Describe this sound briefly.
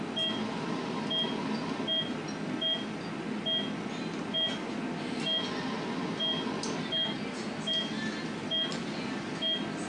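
Anaesthesia patient monitor beeping in time with the anaesthetised dog's heartbeat.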